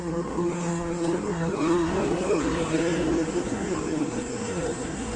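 A motor running with a steady hum, growing to its loudest about two seconds in and then slowly easing off.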